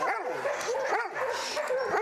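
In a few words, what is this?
dog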